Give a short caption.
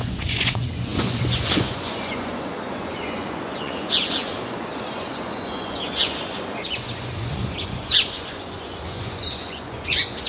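Outdoor ambience.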